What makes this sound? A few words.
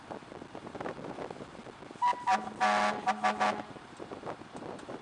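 vehicle horn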